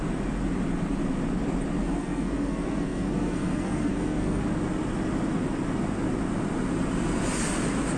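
Truck engine and tyre noise heard from inside the moving cab, a steady drone. An oncoming truck passes about seven and a half seconds in, with a brief rush of air, and the sound cuts off abruptly soon after.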